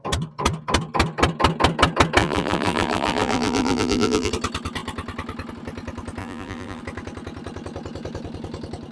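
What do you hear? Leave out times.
Small diesel dumper engine being hand-cranked, with irregular knocks.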